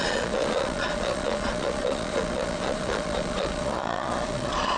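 Close-miked chewing of soft ramen noodles and egg, a regular run of about three to four chews a second, followed by a breath near the end.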